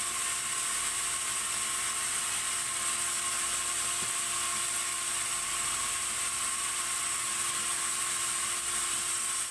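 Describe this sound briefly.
Sawmill saw cutting very hard keranji wood into boards.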